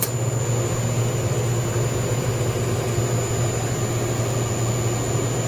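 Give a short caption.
VFD-driven CNC mill spindle running a tapping head with an M5 roll-form tap, threading hole after hole: a steady motor hum with a steady high whine over it, and sharp clicks now and then.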